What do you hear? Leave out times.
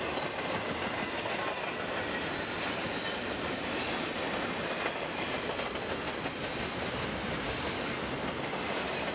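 Double-stack intermodal freight train rolling past: steady noise of steel wheels on the rails.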